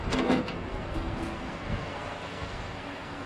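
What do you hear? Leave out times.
Wood fire burning in a barrel wood stove with its door open.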